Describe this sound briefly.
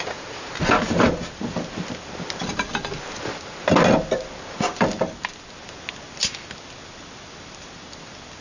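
Pieces of split firewood being set into a metal tent wood stove's firebox.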